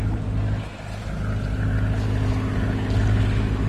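A sailboat's engine running steadily under way, a constant low drone with water rushing along the hull. The sound dips briefly about a second in.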